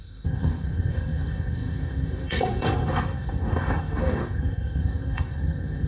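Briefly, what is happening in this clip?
Pot of broth boiling on a gas burner, a steady low rumble, with a ladle knocking against the pot several times as the vegetables are stirred.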